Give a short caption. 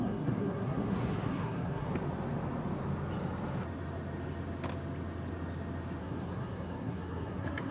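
Pickup truck's engine idling, a steady hum heard from inside the cab.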